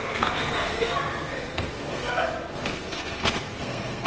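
Low murmur of an arena crowd with faint distant voices, and two sharp knocks, about two seconds and three and a half seconds in.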